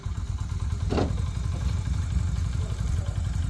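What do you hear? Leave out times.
Cruiser motorcycle engine idling with a steady low throb.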